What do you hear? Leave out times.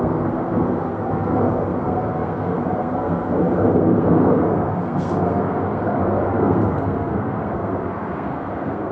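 Jet engines of an ANA Boeing 777 climbing out after takeoff: a deep, steady rumble with faint droning tones.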